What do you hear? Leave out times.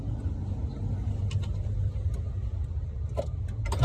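Dodge D300 truck's inline-six engine turning over on the starter without catching: a steady low churning.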